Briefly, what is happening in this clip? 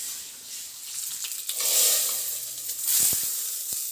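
Food deep-frying in hot oil in a black iron kadai.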